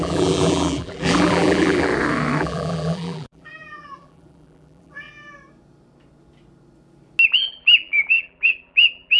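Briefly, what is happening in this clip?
A run of different animal calls, one after another with abrupt cuts.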